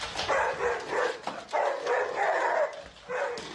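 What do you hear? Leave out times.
A dog whining and yipping.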